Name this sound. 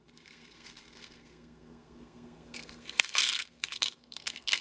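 dried chiles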